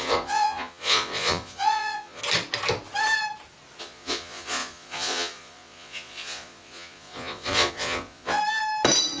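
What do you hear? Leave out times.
Homemade hydraulic press being worked by hand: repeated metallic clicks and squeaks from its pump lever.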